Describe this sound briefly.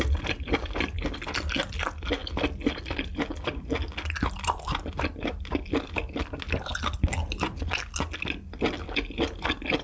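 Close-miked chewing of grilled beef intestines: a steady run of quick mouth clicks and smacks.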